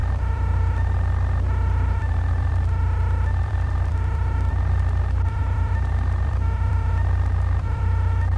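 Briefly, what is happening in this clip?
Cessna 152's four-cylinder Lycoming engine and propeller running at low taxi power, a steady low drone heard in the cockpit.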